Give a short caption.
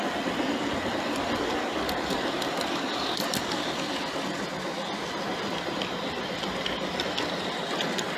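G-scale model train rolling along garden railroad track: a steady rumble of wheels on the rails with scattered sharp clicks, heard up close from the moving train.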